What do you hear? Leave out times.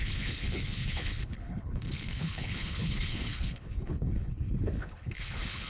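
Fishing reel cranking and ratcheting in three spells as a small hooked fish is reeled in, over a steady low rumble of wind and water.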